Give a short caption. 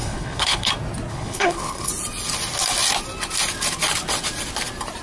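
Dry grass stalks crackling and a thin plastic bottle crinkling as they are handled: irregular sharp clicks and crackles, about a dozen, with quiet gaps between.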